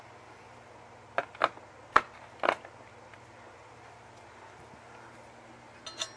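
Metal hand tools being handled: four sharp clinks and knocks about one and a half seconds in, then a brief metallic clatter with a short ringing note near the end.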